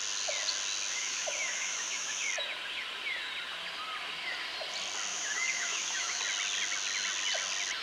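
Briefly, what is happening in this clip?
Dense chorus of birds calling, with many short falling whistled notes.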